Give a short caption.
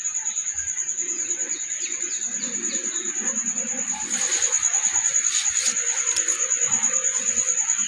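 High, steady insect trill, finely pulsed and unbroken throughout.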